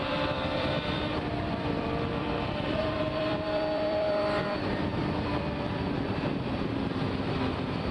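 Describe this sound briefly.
Yamaha FZ6's inline-four engine running at highway cruising speed, its note mostly steady with slow rises and falls in pitch as the throttle changes, under a rush of wind noise.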